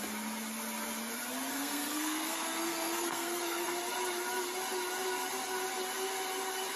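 Princess House Vida Sana 1500-watt high-power blender puréeing guajillo chiles with garlic and broth on its dips program. The motor starts up, holds a lower whine, then about a second in rises to a higher steady whine and keeps running.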